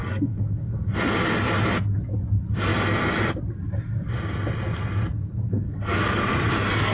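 Alpine car stereo's FM radio putting out hissy static that mutes for under a second each time a preset button is pressed, four times, then returns. A steady low hum runs underneath.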